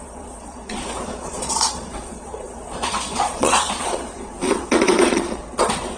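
Ice being chewed right at a microphone: a run of irregular crisp crunches, busiest in the second half.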